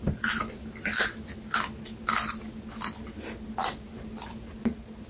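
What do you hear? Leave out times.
Children biting and chewing raw carrot and cucumber sticks.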